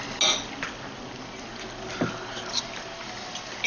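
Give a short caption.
Knife and fork clinking against a ceramic plate while cutting cooked pigeon breast: a few sharp clinks.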